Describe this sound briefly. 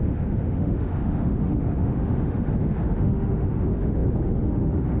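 Steady low rumble of tyre and wind noise from a car cruising at highway speed.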